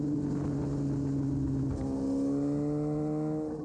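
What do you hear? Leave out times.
Suzuki GSX-R1000 K8's inline-four running at motorway speed through a decatted Cobra twin exhaust, with wind rushing over the helmet mic.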